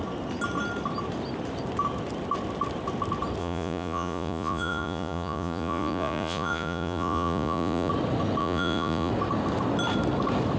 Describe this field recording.
On the road to Iztuzu Beach there are a plenty of places to stop to enjoy the amazing view. Here a herd of goats is herded along the path. (Recorded w/ AT BP4025 on SD633)